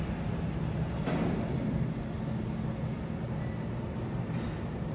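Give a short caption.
Steady machine-shop noise from running machine tools: a continuous low hum with a broad rush over it, broken by a few sharp knocks.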